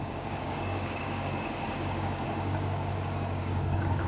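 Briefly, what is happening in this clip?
Boat's sterndrive engine idling steadily on a garden-hose flushing attachment, fresh water spraying and splashing onto the pavement around the outdrive.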